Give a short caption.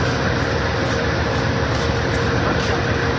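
Steady hum and rumble from an Amtrak bilevel passenger train standing at the platform, with a couple of steady tones in it.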